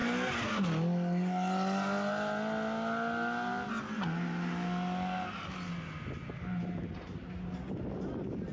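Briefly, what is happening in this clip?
Car engines being driven hard on a race track, pulling up through the gears: the engine note repeatedly climbs, drops at each shift and climbs again.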